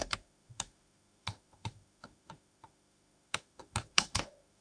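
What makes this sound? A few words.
computer keyboard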